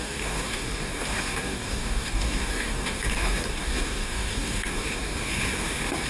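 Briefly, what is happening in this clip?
Low, steady wind and water sounds around a small aluminum rowboat.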